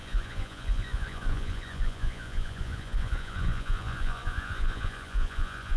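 A chorus of emperor penguin calls from the colony, a dense chatter of whistles and squawks blending together, over irregular low thuds a few times a second.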